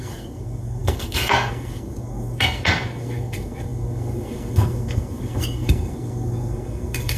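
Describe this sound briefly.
Kitchen knife cutting raw chayote squash on a wooden cutting board.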